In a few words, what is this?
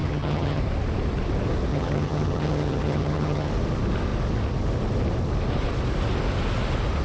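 wind noise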